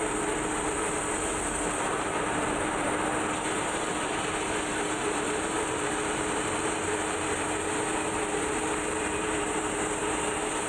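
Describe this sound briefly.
Large metal spinning lathe running, with a big sheet-metal blank being pressed into a dish shape by a hand-levered spinning tool. A steady mechanical din with an even hiss over a steady two-note hum.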